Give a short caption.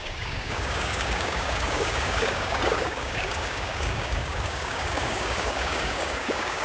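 Waves washing against seawall rocks, with wind buffeting the microphone.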